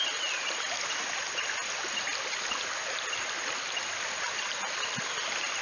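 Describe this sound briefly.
Shallow stream running over pebbles, a steady trickling rush, with a high, steady insect drone above it.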